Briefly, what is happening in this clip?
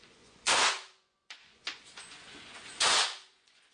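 Semi-automatic pistol shots in an indoor range.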